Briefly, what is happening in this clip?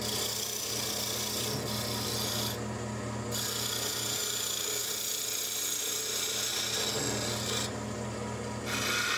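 Wood lathe turning a goblet of dense green arbutus while a hand-held turning chisel shaves down the stem: a steady hissing cut over the low hum of the lathe motor.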